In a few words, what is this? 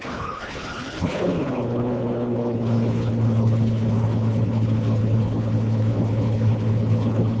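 car engine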